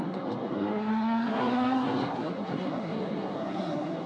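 Nissan GT-R's twin-turbo V6 heard from inside the cabin, accelerating with its note climbing steadily for about two seconds. The climbing note then breaks off about halfway through, leaving a steady rush of engine and road noise.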